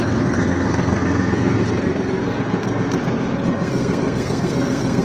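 Massey Ferguson 1433 compact tractor's diesel engine running steadily under load as it drags a chained log on its raised three-point hitch.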